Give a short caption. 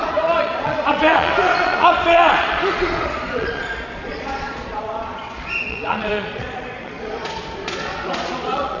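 Children's handball game in a large echoing sports hall.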